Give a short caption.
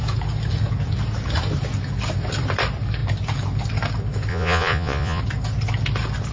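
Engine of a small shuttle bus running, a steady low drone heard inside the cabin.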